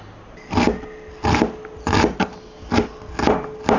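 Chef's knife chopping red onion on a cutting board, about seven cuts in four seconds at an uneven pace. A faint steady hum runs underneath.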